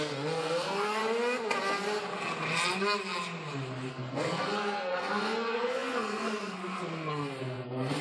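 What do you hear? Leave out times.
Competition hatchback's engine revving hard.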